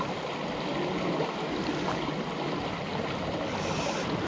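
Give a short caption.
Shallow stream running over gravel, a steady wash of water.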